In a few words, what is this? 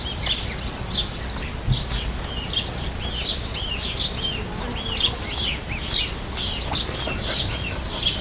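duckling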